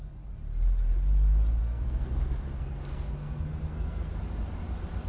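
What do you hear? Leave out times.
Car engine idling.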